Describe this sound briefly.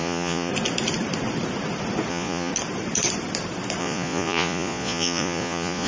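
Small plastic Lego pieces clicking as they are handled and pressed together: scattered light clicks, a few in quick succession, over a faint steady hiss.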